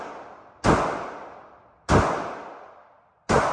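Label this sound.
handgun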